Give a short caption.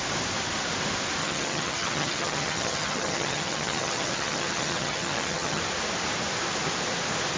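Hossawa Falls, a tall, narrow waterfall, pouring down a rock face into its pool: a steady, unbroken rush of falling water.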